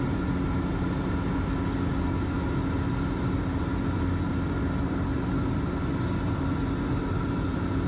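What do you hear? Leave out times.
Steady drone of a De Havilland Canada Dash 8-400 turboprop's engine and six-bladed propeller, heard inside the passenger cabin, with a steady propeller hum running through it, on approach.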